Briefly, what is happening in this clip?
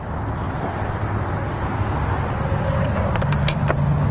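A motor vehicle running nearby.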